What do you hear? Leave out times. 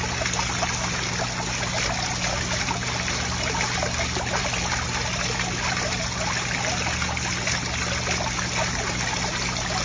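Water trickling and splashing steadily into a koi pond, falling from an overhead spillway and a splashing fountain jet, with a low steady hum underneath.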